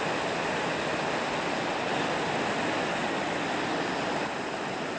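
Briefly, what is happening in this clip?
Creek water rushing over rocks at the top of a waterfall.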